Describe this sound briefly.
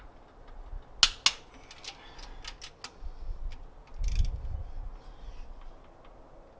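Click-type torque wrench tightening ARP head-stud nuts on an LS1 V8 to 75 foot-pounds: three sharp double clicks as the wrench breaks at its set torque, with lighter ratchet ticks between the pulls.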